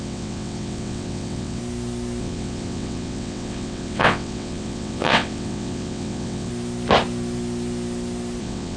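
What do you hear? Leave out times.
Steady low electrical hum with four short, sharp snaps from a taekwondo practitioner's strikes while performing a form.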